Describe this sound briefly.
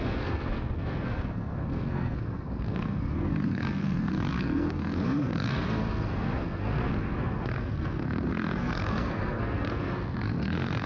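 Motocross bike engine at race pace, heard from the bike itself, revving hard and dropping back again and again, its pitch climbing and falling with each throttle change.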